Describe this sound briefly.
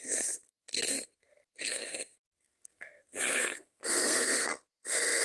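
A woman with a cold sneezing and coughing over and over: about a dozen separate bursts, some short and sharp, others longer.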